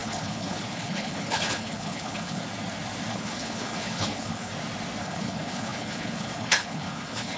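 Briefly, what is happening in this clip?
Steady low rumble of kitchen machinery with a faint sizzle of frying, and a few light clinks of a metal spatula on the cookware.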